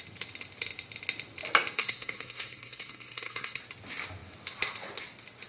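Cooking oil heating in a stainless steel pan, crackling with many small irregular pops as bubbles form, a few sharper clicks standing out.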